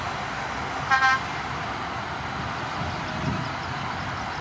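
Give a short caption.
Shantui DH17C2 crawler bulldozers' diesel engines running under load as they push mud, a steady noisy rumble.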